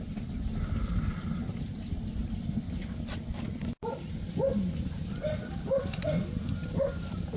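An animal gives a string of short, pitched calls over a steady low background rumble. The calls begin after the sound drops out for an instant about three and a half seconds in, and repeat roughly once or twice a second.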